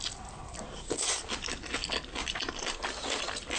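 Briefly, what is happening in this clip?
Close-miked chewing and biting of bibimbap dressed with crunchy raw radish salad and spring-cabbage kimchi, along with spoonfuls of soybean-paste stew: a steady run of wet crunches and mouth clicks, with a few louder bites.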